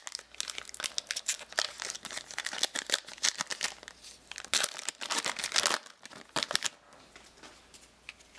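Foil trading-card booster pack wrapper crinkling and tearing as it is ripped open: a dense run of sharp crackles that dies down about seven seconds in.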